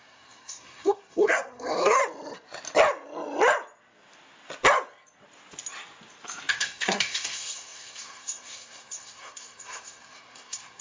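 A dog barking: a quick run of about six short, excited barks in the first few seconds, then rustling and crinkling as it snatches a crinkly wrapper.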